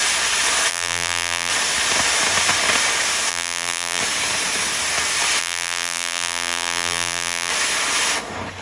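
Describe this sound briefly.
Oxy-acetylene cutting torch with its cutting oxygen on: a loud, steady hiss as the jet burns through steel plate.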